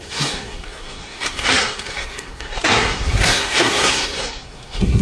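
Kitchen freezer door opened and shut and a bag of ice handled: a string of knocks and plastic rustles, with a sharp knock about three seconds in and a dull thump near the end.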